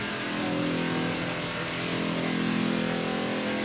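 Electric floor sanding machine running steadily on a hardwood floor: a constant motor hum with a hiss of abrasive on wood over it.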